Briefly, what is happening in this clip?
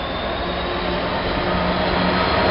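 Class 66 diesel locomotive's two-stroke V12 engine running as the locomotive approaches and passes close by, getting steadily louder, with a high whine that rises slightly in pitch.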